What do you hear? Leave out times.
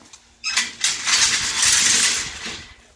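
Footsteps on gravel and the clicking and rattling of keys and a padlock on a folding metal scissor gate.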